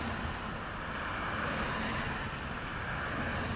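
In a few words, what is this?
wind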